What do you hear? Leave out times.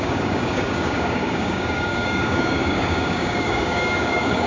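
Alstom Citadis trams on street-tram rails.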